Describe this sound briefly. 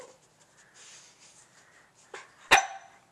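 Boston Terrier huffing in short breathy bursts.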